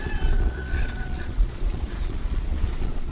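Car driving on a gravel road, heard from inside the cabin: a continuous, uneven low rumble of engine and tyres on loose stones, with wind buffeting the microphone.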